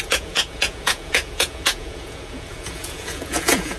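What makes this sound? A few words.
clicks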